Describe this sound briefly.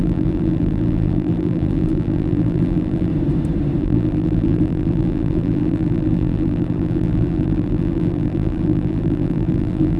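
Steady, unbroken low rumble of an aircraft in flight, heard from inside the cabin.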